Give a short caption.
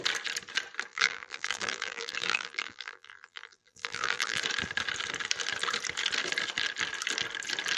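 A spatula stirring and scraping around a plastic mixing bowl.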